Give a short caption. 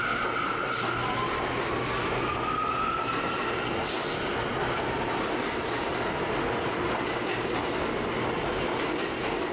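New York City Subway R179 train running past the platform and out into the tunnel. Its wheels clatter over the rail joints.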